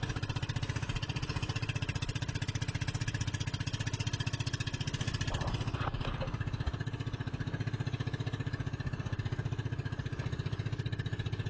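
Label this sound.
boat engine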